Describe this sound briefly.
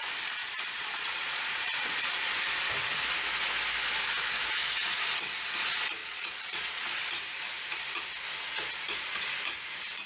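Ground beef sizzling in hot oil in a stainless steel frying pan over high heat.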